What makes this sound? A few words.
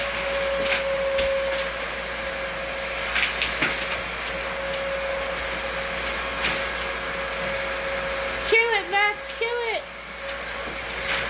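vacuum cleaner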